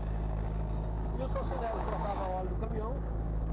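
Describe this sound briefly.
Steady low drone of a vehicle's engine, heard from inside the cab while driving. Over it a voice sings a long, wavering tune with no clear words.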